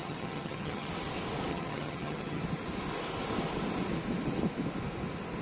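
Small sea waves breaking and washing onto the shore in a steady surf, with wind rumbling on the microphone.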